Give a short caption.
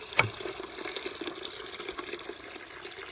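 Dirty wax-stripping water pouring in a steady stream from a drain hose into a plastic bucket, splashing and foaming as the bucket fills.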